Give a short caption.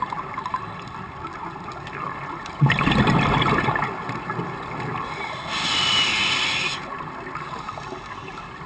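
Scuba diver breathing through a regulator underwater: a gurgling rush of exhaled bubbles.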